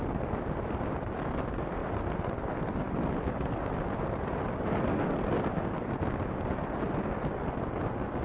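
Wind buffeting the microphone on a moving motorcycle: a loud, steady rumble of rushing air.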